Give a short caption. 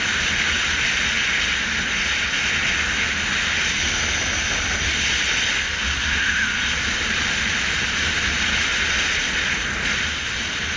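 Motorcycle riding along at speed: a steady rush of wind and engine noise from a camera mounted on the moving bike.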